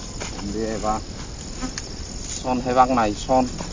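Steady high-pitched drone of insects in the grass, with a voice calling out briefly twice.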